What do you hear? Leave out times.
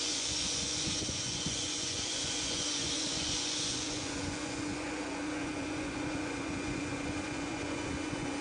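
Dump trailer's hydraulic hoist raising the body on a telescopic cylinder.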